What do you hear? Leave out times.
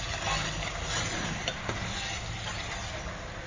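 Steel ladle stirring hot sugar syrup in a steel pan, scraping softly.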